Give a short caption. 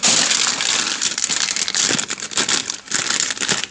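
Foil blind-bag packaging crinkling and crackling as it is handled and opened.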